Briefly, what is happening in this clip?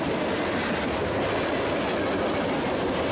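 Freight train cars rolling past at close range: a steady rumble and clatter of steel wheels on the rails.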